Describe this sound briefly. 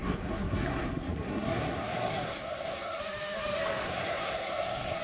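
Drone's electric motors and propellers whining, heard from the camera on board. The pitch holds high.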